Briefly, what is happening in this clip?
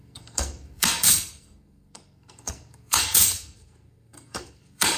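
Pneumatic finishing nailer firing brads into 9 mm board: about eight sharp shots, irregularly spaced, several in quick pairs, with lighter knocks between them.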